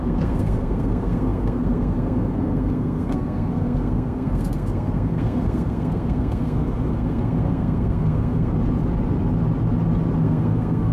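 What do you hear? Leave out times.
Car cabin noise while driving, heard from inside: a steady engine and road rumble, with a few faint clicks or rattles scattered through it.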